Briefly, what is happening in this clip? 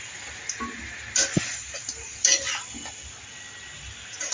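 Chicken pieces and spices sizzling in hot oil in a pan while a spatula stirs them, scraping and knocking against the pan again and again: the chicken is being lightly fried with its masala.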